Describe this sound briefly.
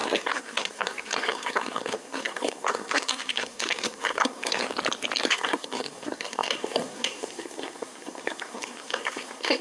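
Close-miked chewing of soft, chewy cream-filled rice cake (tteok): many small clicking mouth sounds, coming in bouts with a few short pauses.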